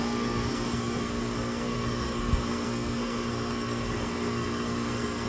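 Central air conditioner's outdoor condenser unit running with a steady hum from the compressor and fan, its coils cooled by a water mist; the compressor sounds like it is running a little better. One faint knock about two seconds in.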